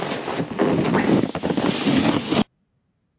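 Wind rushing over an outdoor microphone, a loud rough noise that cuts off suddenly about two and a half seconds in.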